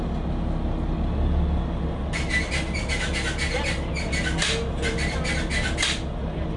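Volvo Olympian bus engine idling steadily while the bus stands still. Midway, a rapid run of sharp ticks, about five a second, lasts roughly four seconds and then stops.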